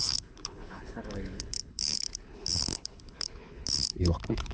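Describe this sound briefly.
Fishing reel's drag ratcheting in repeated short, high-pitched bursts as a hooked fish pulls line off.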